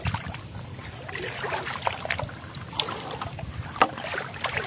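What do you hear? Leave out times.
Footsteps wading through shallow water over soft mud, an uneven series of splashing steps with low thuds, some coming close together.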